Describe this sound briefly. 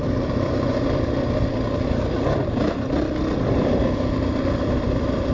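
Honda CRF450X dirt bike's single-cylinder four-stroke engine running under way, its pitch rising and falling with the throttle.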